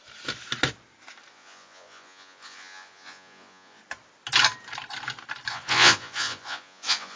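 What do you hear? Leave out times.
Clicks, taps and clatter of a 1:18 Bburago die-cast model car being handled and taken apart, its metal body shell and plastic chassis parts knocking together.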